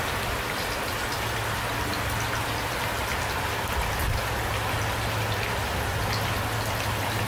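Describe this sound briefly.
Steady rain falling, with scattered individual drops ticking through an even hiss. A low steady hum sits underneath.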